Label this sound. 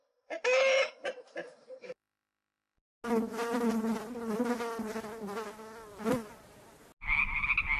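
rooster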